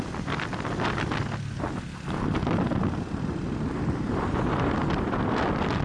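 Wind buffeting a phone microphone on a moving motorcycle, in uneven gusts, over the motorcycle's engine running. The gusting gets louder about two seconds in.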